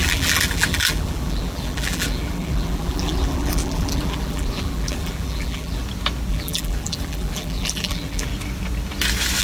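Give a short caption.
Close-up chewing and biting of a breakfast burrito.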